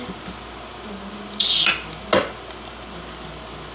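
Two sharp clicks about half a second apart, with a brief hiss just before the first, against quiet room tone.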